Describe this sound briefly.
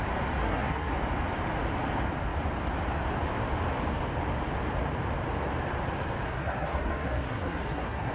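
Jet engine noise from a landed Airbus A380, its four Rolls-Royce Trent 900 engines running down as it rolls along the runway.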